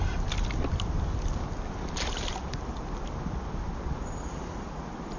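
Low wind rumble on the microphone over water lapping against a float tube. A few small clicks and splashes come about half a second in and again midway as a hand works at the water's surface.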